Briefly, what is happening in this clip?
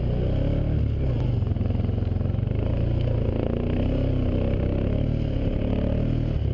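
Engine of the tow vehicle pulling a sled on a rope, heard close from a camera mounted on the machine, running steadily at trail speed with a low rumble.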